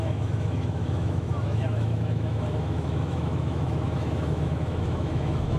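Steady low rumble of drag-racing car engines running at the starting line.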